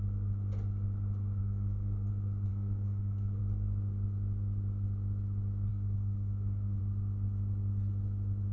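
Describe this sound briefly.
A steady electrical hum, a low tone with overtones, runs without change. A few faint taps and knocks come and go as pigeons land and move on the wooden boards.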